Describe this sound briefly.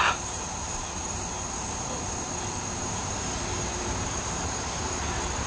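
Crickets chirping steadily in a quiet night ambience, a high, evenly pulsing trill.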